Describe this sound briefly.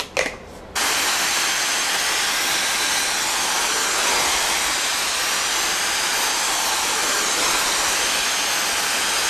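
Dyson Supersonic hair dryer blowing, a loud steady rush of air with most of its energy high in pitch.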